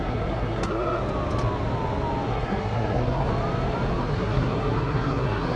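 Police car siren on a slow wail, its pitch falling, rising again about four seconds in, then falling, over steady road noise from the patrol car accelerating past 100 mph.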